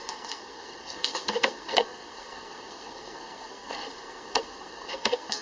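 A few light clicks and taps, a cluster about one to one and a half seconds in and a few more near the end, from hands and a small tool working the lock ring on the fill valve of a BSA Scorpion SE air rifle's air cylinder.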